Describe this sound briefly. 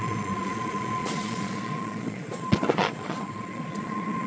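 Automatic car wash machinery running.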